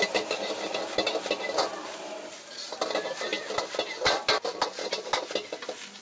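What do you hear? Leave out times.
Metal wok ladle scraping and clacking rapidly against the wok while egg fried rice sizzles as it is stir-fried over a high flame.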